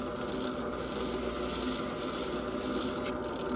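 Drill press spinning a cylinder-head valve while sandpaper is held against the valve head: a steady motor hum under a rasping sanding noise. The sanding stops about three seconds in, leaving the motor hum.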